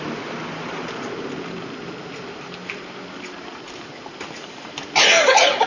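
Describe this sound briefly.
A person coughing.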